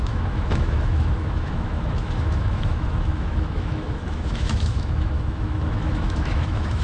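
Wind buffeting the microphone of a handlebar-mounted camera on a moving bicycle, a loud steady low rumble, with a few light clicks about four and a half seconds in and near the end.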